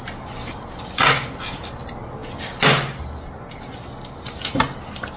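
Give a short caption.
Tarot cards being put down on a table.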